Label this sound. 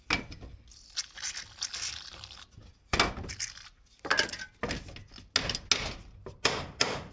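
hammer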